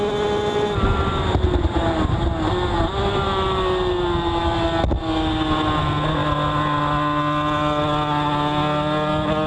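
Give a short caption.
Two-stroke racing motorcycle engine heard onboard. It drops in pitch as the bike slows into a corner.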